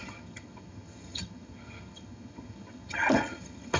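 A few faint clicks, then about three seconds in a bottle set down on the workbench with a solid knock, followed by a short sharp click near the end.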